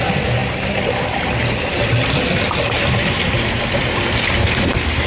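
Water running and trickling steadily in a backyard fish-tank system, with one sharp click about four and a half seconds in.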